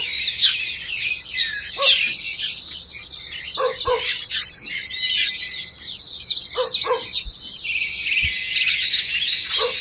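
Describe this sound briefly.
A chorus of birds chirping and twittering high-pitched throughout.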